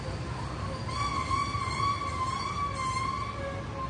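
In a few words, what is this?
siren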